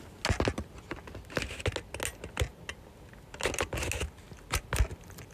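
Irregular sharp clicks and taps close to the microphone, about fifteen over a few seconds, spaced unevenly like typing or tapping.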